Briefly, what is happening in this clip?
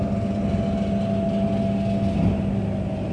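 Peterson 2400A horizontal wood grinder running, its diesel engine droning steadily.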